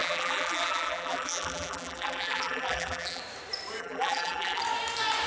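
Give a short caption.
Basketball game sound: a basketball bouncing on the court amid players' shouts and calls, with no clear words.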